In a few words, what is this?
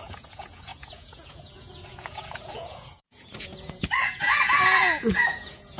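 rooster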